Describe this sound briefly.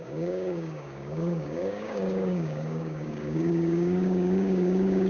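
Off-road 4x4 engine revving hard under load as it climbs a steep rocky slope.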